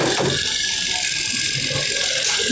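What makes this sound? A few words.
fastening tool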